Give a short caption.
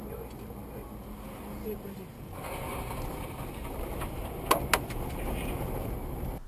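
Dash-cam recording from inside a moving car: steady engine and road rumble.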